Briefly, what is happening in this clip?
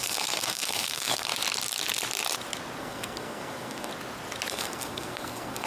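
Plastic packaging of a Popin Cookin candy kit crinkling in several bursts as a packet is torn open and handled.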